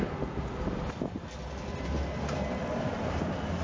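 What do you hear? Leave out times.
Oslo tram running on its rails: a steady low rumble of wheels on track, with a few sharp clicks over the rail.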